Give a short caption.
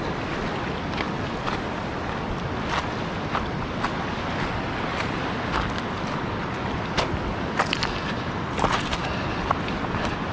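Steady rushing of a fast-flowing river over a stony bed, with a few brief sharp clicks scattered through.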